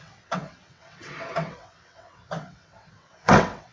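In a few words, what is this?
grandfather clock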